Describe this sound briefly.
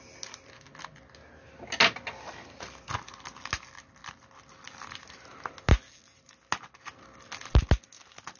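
Plastic shrink-wrap being cut open on a Blu-ray case and peeled off.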